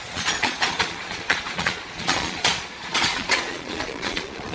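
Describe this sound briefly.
Central Railway suburban electric multiple-unit local trains running, with their wheels clattering over rail joints and points in many sharp, irregular clicks above a steady rumble.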